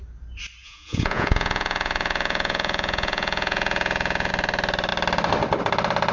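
Pneumatic air hammer running in a rapid, steady rattle, starting about a second in, as its bit is worked under a body side molding on a pickup's cab to pry it off.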